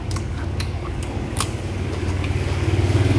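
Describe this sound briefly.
Crisp crunching of a raw cucumber being bitten and chewed close to the microphone.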